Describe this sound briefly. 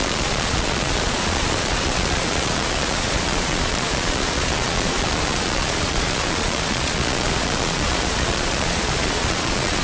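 iOS 15 Background Sounds playing steady masking noise. After a moment of silence it starts as Balanced Noise, an even hiss across all pitches.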